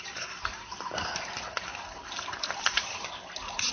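A sheet of paper being folded and creased by hand: irregular rustling and crinkling with many small sharp crackles.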